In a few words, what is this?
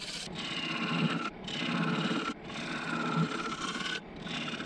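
wood lathe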